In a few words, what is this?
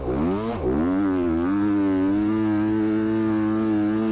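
dirt bike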